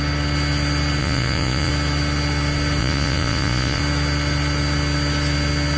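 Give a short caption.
Steady low electrical hum with an even hiss above it, unchanging.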